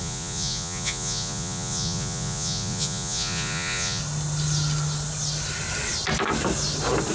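Metal wire basket frame clattering briefly against a plywood board as it is set down near the end, over a steady low hum and faint repeated high chirps.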